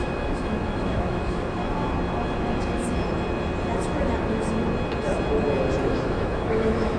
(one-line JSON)
{"title": "Flushing Meadows Corona Park, Queens, NY, USA - Panorama Of The City Of New York 1", "date": "2017-03-04 14:45:00", "description": "Standing under the flight path of a model plane landing and taking off from a model LaGuardia Airport in the Panorama of The City of New York Exhibit in The Queens Museum", "latitude": "40.75", "longitude": "-73.85", "altitude": "10", "timezone": "America/New_York"}